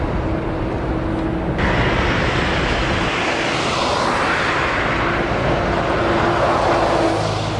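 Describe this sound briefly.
Boeing 787-9 airliner's jet engines running at taxi power as it rolls onto the runway.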